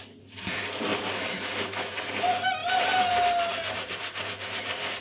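Fingers scrubbing shampoo lather through wet, coiled hair, making a steady rubbing scrub. Near the middle, a thin, slightly falling tone lasts about a second and a half.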